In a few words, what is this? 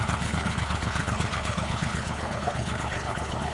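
motorcycle engine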